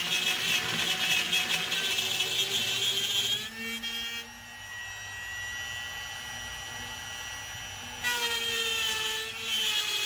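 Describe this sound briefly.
Handheld electric router cutting the edge of a quarter-inch clear acrylic panel.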